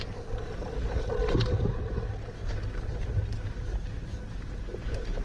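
Mountain bike riding along a dirt trail: wind buffeting the chest-mounted camera's microphone and tyre rumble, with a steady hum and a few sharp clicks and rattles from the bike.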